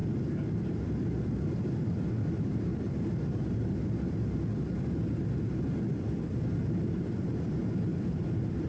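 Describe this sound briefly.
Steady cabin noise inside a Boeing 767-400ER on final approach with flaps extended: an even, low rumble of engines and rushing air heard through the fuselage.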